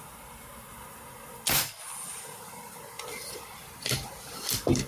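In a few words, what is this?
air rifle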